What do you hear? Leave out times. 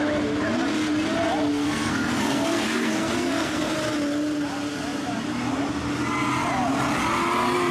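A pack of AMCA modified race cars with V8 engines racing round a dirt oval, their engines rising and falling in pitch as they go through the turns.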